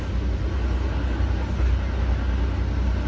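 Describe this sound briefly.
Steady low rumble of a passenger train car running at speed, heard from inside the car: wheels on rail with a few light clicks and rattles.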